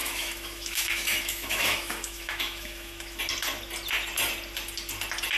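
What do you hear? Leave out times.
Curry leaves crackling and spluttering in hot oil in a steel kadhai.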